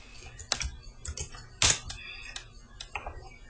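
Computer keyboard keys tapped in a short, irregular run of clicks, with one sharper, louder keystroke a little past one and a half seconds in.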